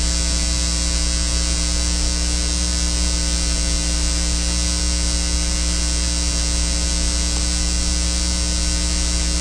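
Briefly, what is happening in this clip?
Steady electrical mains hum with a thin buzz over it, unchanging, with no clicks or motor noises standing out.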